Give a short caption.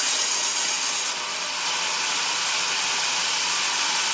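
Vertical band sawmill blade ripping lengthwise through a coconut log: a steady, continuous sawing noise with a faint whine.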